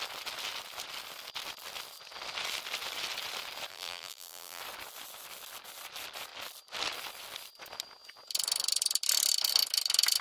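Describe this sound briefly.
Stick (arc) welding on a steel truck chassis: irregular crackling.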